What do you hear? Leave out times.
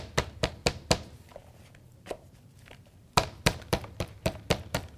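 Metal meat tenderizer pounding a boneless, skinless chicken breast on a cutting board, flattening it into a cutlet about half an inch thick.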